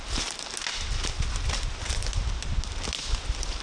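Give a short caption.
Footsteps through dry forest leaf litter, with dead twigs snapping and crackling underfoot in quick irregular cracks.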